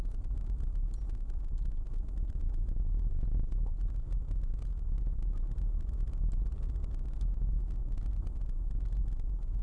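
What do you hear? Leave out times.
Steady low rumble of a car driving along a rough, dusty road, heard from inside the cabin through a dashcam microphone.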